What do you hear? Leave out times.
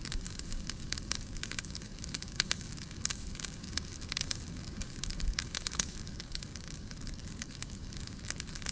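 Wood bonfire crackling and popping: dense, irregular snaps over a steady low hiss of burning.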